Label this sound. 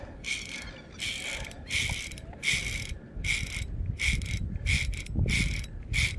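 fishing reel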